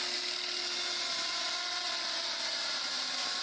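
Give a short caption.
Protos 500 flybarless RC helicopter in flight: the steady high whine of its motor and main rotor.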